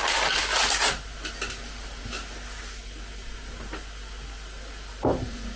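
Crinkling and crackling of a plastic clamshell food tray being handled, stopping about a second in. About five seconds in comes one sharp knock with a short ring: a ceramic mug set down on the table.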